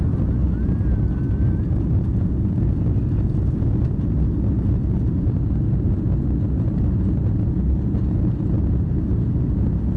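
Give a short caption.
Airbus A330-300's Rolls-Royce Trent 700 engines at takeoff thrust, a loud, steady, deep rumble as heard inside the passenger cabin.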